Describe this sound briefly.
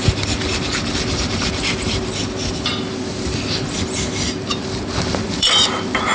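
Chef's knife slicing sheets of lavash flatbread into wedges on a marble worktop: faint scraping and crunching of the blade through the bread, with a few sharp clicks of steel on stone.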